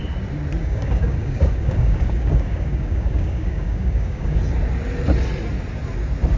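A car driving along: a steady low rumble of engine and road noise.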